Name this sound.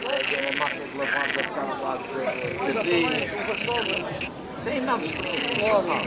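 animal calls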